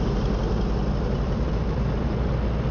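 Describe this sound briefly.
Diesel tractor engine running steadily at close range, an even low hum with no change in speed.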